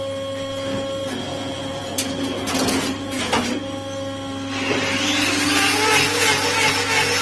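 A steady electric motor hum, with a few short metal knocks a little after halfway. About five seconds in, a handheld grinder used for hoof trimming spins up and runs, its pitch wavering as it works.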